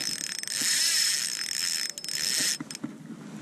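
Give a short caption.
Ultralight spinning reel being cranked, its gears whirring with a thin high whine.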